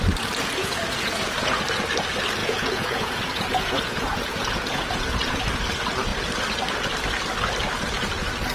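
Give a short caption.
Water running and trickling steadily into a backyard swimming pool.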